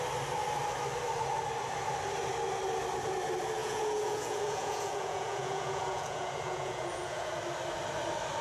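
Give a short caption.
Rinkai Line 70-000 series electric train coming in and running close past: wheel and rail noise with its inverter motor whine gliding slowly down in pitch. The sound swells to a long loud middle.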